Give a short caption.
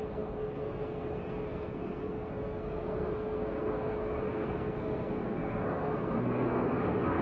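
A departing Boeing 777's jet engines at climb thrust.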